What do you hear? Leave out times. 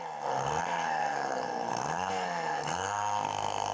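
Two-stroke chainsaw ripping a coconut log lengthwise at high revs, a steady high engine note.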